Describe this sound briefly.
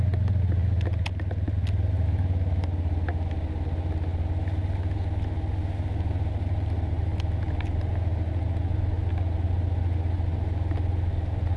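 Polaris Ranger XP 900 side-by-side driving, its engine running at a steady low drone, with a few light clicks and rattles.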